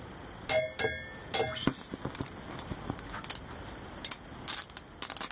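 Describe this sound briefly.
Pieces of caesium metal reacting violently with water in a stainless steel dish: sharp bangs, several in quick pairs, each setting the metal dish ringing.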